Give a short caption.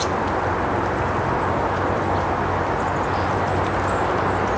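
Steady outdoor rumble, like distant traffic or wind.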